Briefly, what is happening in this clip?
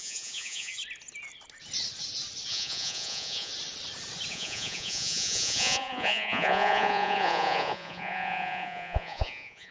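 Sheep bleating.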